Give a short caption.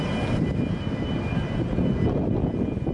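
Loud, steady rumbling drone of the Blue Star 2 ferry's machinery running at the quay.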